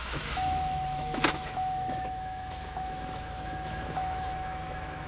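2009 Chevrolet Silverado pickup's engine running low as the truck rolls forward a short way, with one sharp knock about one and a half seconds in. A thin steady warning tone sounds over it, pulsing about every second.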